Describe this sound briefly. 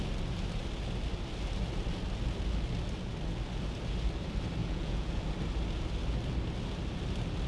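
Inside the cabin of a 1997 Chevrolet Corsa Wind with its 1.0 MPFI four-cylinder, cruising on a highway in heavy rain. The noise is a steady low rumble of engine and tyres on the wet road, with the hiss of rain on the car.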